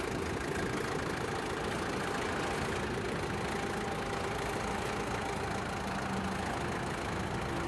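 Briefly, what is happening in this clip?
A 1954 Farmall Super MTA diesel tractor's four-cylinder engine running steadily as the tractor is driven.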